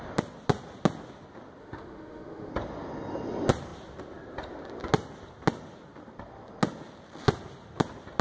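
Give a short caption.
Aerial fireworks shells bursting in a rapid, irregular series of bangs and booms.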